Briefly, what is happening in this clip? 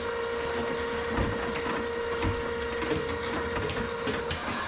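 Electric drain-cleaning machine running a long cable down a grease-clogged kitchen drain line.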